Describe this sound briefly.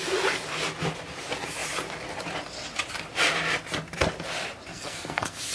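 Tile-pattern self-adhesive puff sheet film rustling and crinkling as the rolls are unrolled and the sheets spread out and smoothed by hand, in an irregular run of crackles and rubs.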